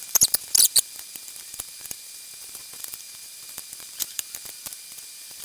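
Paper pages and dividers being handled in a ring-bound planner: a few sharp clicks and a brief rustle about half a second in, then only a couple of faint ticks.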